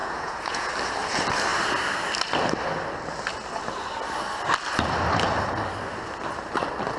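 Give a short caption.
Ice hockey skates carving and scraping on the ice around the net, with sharp clacks of sticks and puck.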